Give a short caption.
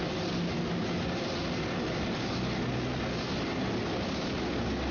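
A 1932 Burmeister & Wain eight-cylinder double-acting two-stroke diesel engine running steadily. It gives a loud, even mechanical clatter over a steady low hum.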